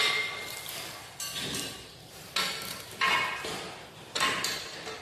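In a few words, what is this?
tile cutter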